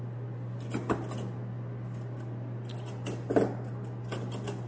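Stainless steel surgical scissors and clamps clicking and clinking against each other as they are handled on an instrument stringer. There are a few light metallic clicks about a second in, the loudest ones around three and a half seconds, and a few more near the end, over a steady low hum.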